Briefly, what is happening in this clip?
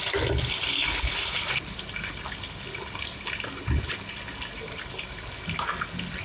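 Oil sizzling in a non-stick pot as onions, ginger-garlic paste and chopped tomatoes fry, with repeated knocks and scrapes of a utensil against the pan.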